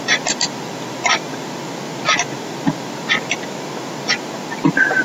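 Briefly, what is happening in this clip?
Computer mouse buttons clicking, a dozen or so short sharp clicks, some as quick double clicks.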